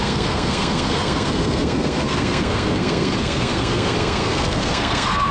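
Rental kart engine running at speed, with a steady engine note that gets stronger and slightly higher near the end. Heavy wind buffeting on the microphone mixes with the engine.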